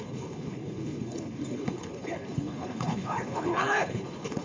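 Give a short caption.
A referee's whistle gives one short, steady blast.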